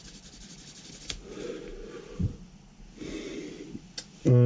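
Soft sandpaper strokes on a small plastic model-kit part, with a couple of light clicks. About four and a half seconds in, a smartphone lying on the desk starts buzzing loudly and steadily as a message notification comes in.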